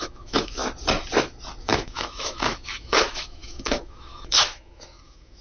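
Scissors cutting through the cloth and shoulder seam of a jacket in a series of short, irregular snips, with the fabric pulled apart by hand. The cutting stops about four and a half seconds in.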